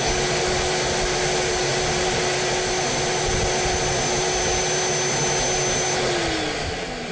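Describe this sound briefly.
Holset HE500VG variable-geometry turbocharger spun up by air on a turbo test stand during a minimum-flow test.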